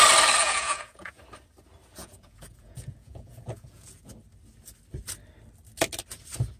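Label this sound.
reciprocating saw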